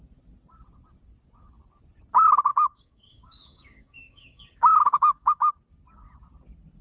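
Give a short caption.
Zebra dove (perkutut) cooing.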